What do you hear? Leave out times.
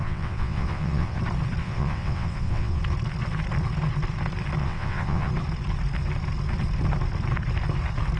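Steady low rumble of an e-mountain bike riding over a gravel track: tyres crunching on stones and the frame rattling, with wind on the camera microphone.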